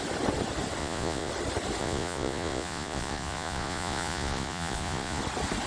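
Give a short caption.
Floodwater rushing over a dam's gated overflow spillway, a steady heavy rush.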